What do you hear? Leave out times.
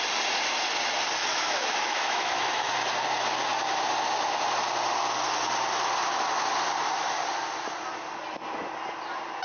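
Diesel-electric rail motor RM58 running into the station and rolling past close by, its engine and wheels on the rails growing louder as it nears.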